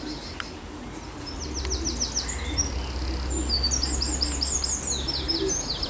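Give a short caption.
Wild songbirds singing.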